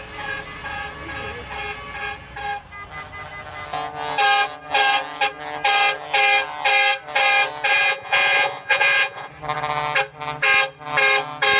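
Tourist buses' air horns honking in a long series of short blasts, fainter at first and then loud and regular from about three and a half seconds in, stopping just before the end.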